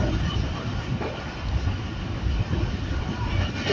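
Passenger train running at speed, a steady rumble of wheels on the track heard from aboard the carriage.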